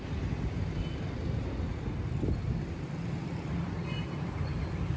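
Steady low rumble of road traffic, with a brief louder swell about two and a half seconds in.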